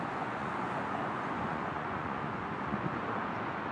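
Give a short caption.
Steady road traffic noise, an even rush of passing vehicles with no single event standing out.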